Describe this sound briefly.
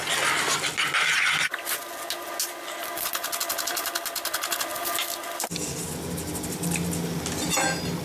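Metal spoon stirring mashed potatoes in a stainless steel saucepan, clinking and scraping against the pot's sides and bottom in irregular bursts, with a few brief pauses.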